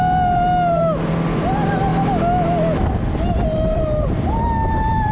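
Speedboat passengers whooping with excitement: several long, high cries of about a second each. Underneath is a steady rush of wind and water from the boat running fast under its Yamaha outboard motor.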